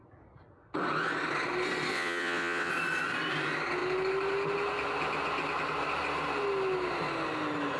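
Homemade table saw ripping a long wooden strip: a loud, dense whine of the circular blade cutting wood that starts abruptly about half a second in. Its pitch sags and recovers as the board is fed through, and it cuts off suddenly at the end.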